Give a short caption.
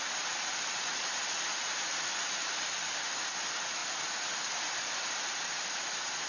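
Heavy rain falling in a steady, dense hiss.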